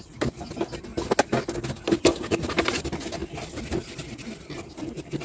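White plastic sink trap and waste fittings being handled and pushed together by hand: irregular light clicks, knocks and scraping of plastic on plastic.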